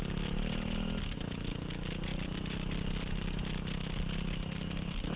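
Motorcycle engine running, picked up by a helmet-mounted camera, with a steady note that drops about a second in and shifts briefly again near the end, over a constant rattly hiss.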